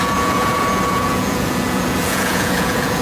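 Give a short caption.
Automatic-tie horizontal hydraulic baler running with a steady machine hum.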